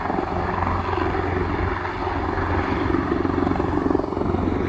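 Rescue helicopter flying overhead, its rotor and engine noise a loud, steady rumble.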